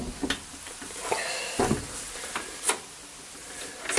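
Scattered knocks and clicks of a Singer 201-2 sewing machine head being handled and seated into its wooden treadle cabinet, with a short high squeak near the middle.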